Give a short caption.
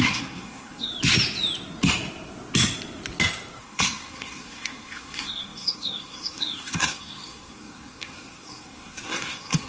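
Dry wood being chopped and broken.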